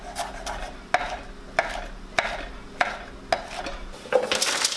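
Chef's knife chopping shallot and then oyster mushrooms on a wooden cutting board: single knocks of the blade on the board about every half second or so, coming quickly in a rapid run near the end.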